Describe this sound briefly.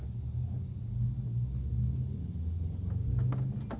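Plastic car bumper cover being pushed and seated by hand.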